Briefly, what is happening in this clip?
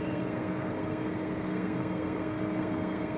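Zwick Rockwell hardness tester humming steadily while it applies the test load.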